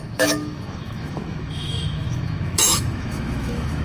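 A steel spoon clinking against a steel plate and a ceramic bowl as cut lemon pieces are scraped into the bowl: a ringing clink about half a second in and a sharper, louder one just before three seconds.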